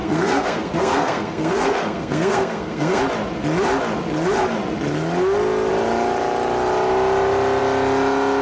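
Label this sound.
car engine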